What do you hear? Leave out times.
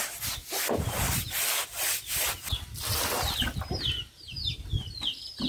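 Stiff broom scrubbing a wet floor in quick back-and-forth strokes.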